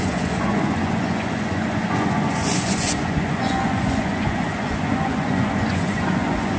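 A hand rubbing and spreading dry flour over a wooden rolling board, two short scrapes about a third of half a second in and around two and a half seconds in, over a steady background hum.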